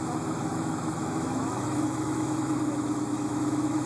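Airboat engine and air propeller running steadily, a loud even hum that firms up and grows slightly louder about halfway through.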